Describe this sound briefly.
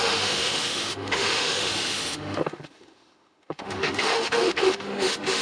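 Wood lathe motor humming as the bowl spins, with a rubbing hiss from abrasive held against the spinning end-grain wood.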